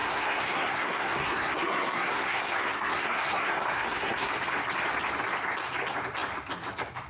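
Audience applauding, a dense burst of clapping that thins to scattered claps and dies away near the end.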